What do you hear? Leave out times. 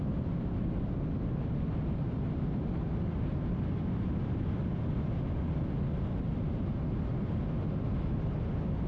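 Motorcycle on the move at a steady pace: the engine running constantly under a dense rush of noise, with no changes or sudden sounds.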